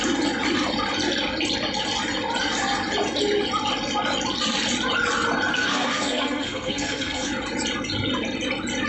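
Small scissors snipping through art paper, the sheet rustling in the hand, with many faint small snips over a soft paper hiss.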